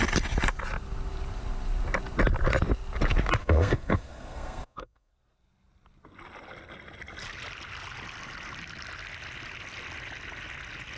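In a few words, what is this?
outboard motor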